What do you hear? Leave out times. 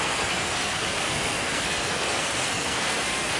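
Loud, steady rush of airflow over a camera mounted under the wing of a C42 ultralight aircraft climbing out after takeoff, an even hiss with no distinct engine tone standing out.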